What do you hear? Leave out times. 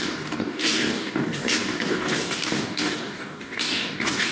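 Épée fencers' footwork on the piste: irregular taps and thuds of quick advancing and retreating steps.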